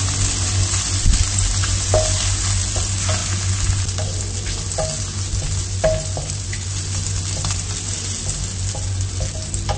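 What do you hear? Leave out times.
Sliced crab balls sizzling in hot oil in a ceramic-coated frying pan: a steady frying hiss with occasional light knocks from a wooden spatula against the pan.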